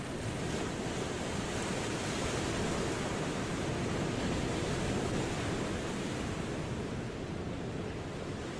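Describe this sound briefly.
Sea waves breaking and washing up a beach.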